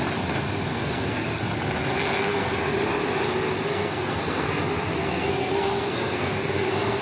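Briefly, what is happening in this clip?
A pack of figure-8 race cars running together on the track, their engines loud and continuous, with the pitch rising and falling as cars speed up and slow down.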